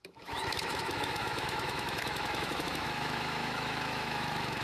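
A few clicks, then the Stihl FS55RL line trimmer's small two-stroke engine running steadily.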